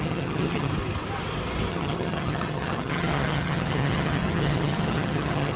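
Roadside traffic and vehicle engine noise, steady throughout, with indistinct voices mixed in.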